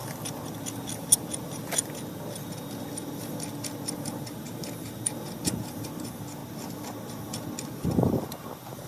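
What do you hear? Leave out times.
Scattered metallic clicks and clinks of a gear puller and hand tools being fitted onto the cutter's dishpan hub and worked, over a steady low hum.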